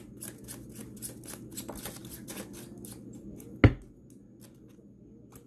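Tarot cards being shuffled by hand: a quick run of card clicks, about five a second, that stops about three and a half seconds in with one sharp knock, after which only a few faint card sounds follow.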